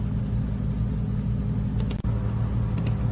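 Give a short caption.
Steady low hum with a few faint ticks.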